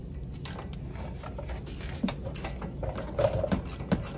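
Hand socket ratchet clicking in short, uneven strokes as a 10 mm bolt is loosened and backed out.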